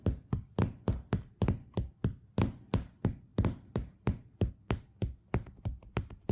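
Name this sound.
drumstick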